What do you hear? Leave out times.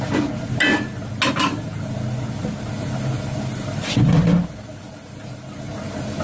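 Meat frying in a pot on a gas stove, with a steady sizzling and burner noise.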